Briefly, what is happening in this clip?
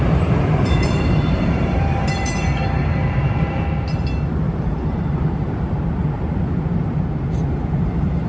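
Kinki Sharyo light-rail trains on street track over a steady low rumble.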